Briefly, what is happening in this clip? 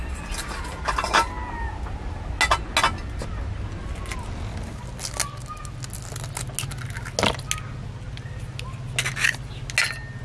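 Hen's eggs tapped and cracked one after another on the rim of a plastic bowl: a series of short, sharp cracks and taps at irregular intervals over a steady low background rumble.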